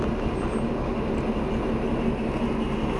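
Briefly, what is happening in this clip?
MÁV class M41 diesel-hydraulic locomotive working hard as it pulls a passenger train away from a standstill, together with wheel and rail noise.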